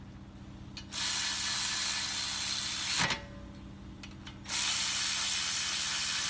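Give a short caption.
Electric ratchet running the front brake caliper bolts in.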